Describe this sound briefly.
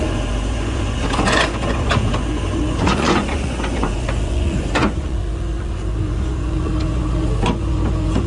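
Diesel engine of a JCB 3DX backhoe loader running steadily while it loads mud, with scattered knocks and clanks throughout.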